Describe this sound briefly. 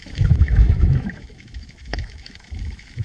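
Scuba diver's regulator breathing underwater.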